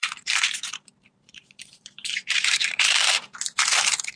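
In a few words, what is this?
cup noodle packaging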